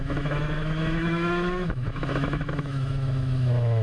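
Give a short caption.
1973 Yamaha RD350 two-stroke parallel twin, built as a TZ350 replica, heard from on board, revving hard up through the gears; the engine note climbs and falls repeatedly.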